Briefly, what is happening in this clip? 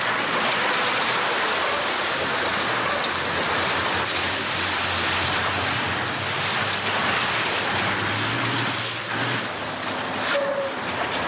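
Heavy diesel trucks driving fast: a steady rush of engine and road noise.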